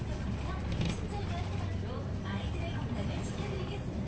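Hyundai BlueCity low-floor city bus heard from inside the cabin while driving, with a steady low engine and road rumble. Faint voices sit over it.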